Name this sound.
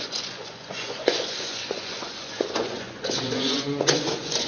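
footsteps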